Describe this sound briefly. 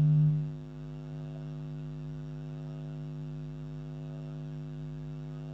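Steady electrical hum with a buzzy stack of overtones.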